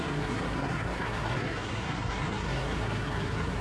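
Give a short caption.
Steady running noise of a vehicle in motion with a low engine hum.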